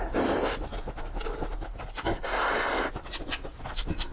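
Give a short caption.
Noodles being slurped from a bowl of soup: four long, airy sucking slurps.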